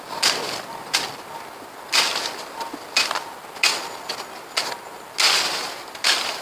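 Footsteps on a boardwalk of wooden pallets laid over a muddy path: a run of sharp, hollow knocks about one a second at a slightly uneven walking pace.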